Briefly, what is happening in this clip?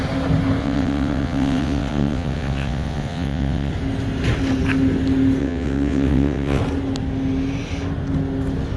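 Skid steer loader's diesel engine running steadily.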